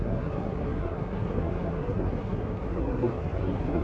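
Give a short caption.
Steady road noise inside a moving car: tyres running on wet pavement over a low engine and cabin hum.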